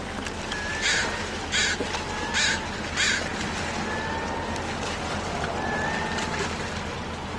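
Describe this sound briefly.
Steady low drone of the departing ferry Chetzemoka's engines across the water.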